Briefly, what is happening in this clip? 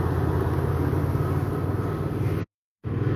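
A steady, low mechanical drone, like an engine idling, with no change in pitch.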